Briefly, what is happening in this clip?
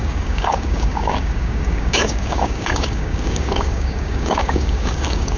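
Rubber boots squelching and sucking in soft bog mud as the feet shift and sink: a string of irregular short wet squelches.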